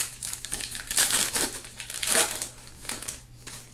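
Shiny plastic wrapper of a trading-card pack being torn open and crinkled by hand, a dense run of crackles that thins out near the end as the cards come free.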